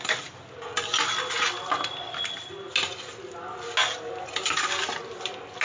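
Metal spoon stirring raw chicken pieces in a stainless steel bowl, clinking and scraping against the steel at irregular intervals.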